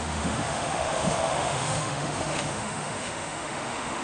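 Road traffic going past: a steady rushing noise that swells about one and a half seconds in and slowly fades.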